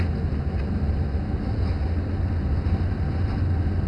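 A steady low hum with a few faint clicks about a quarter of half a second in.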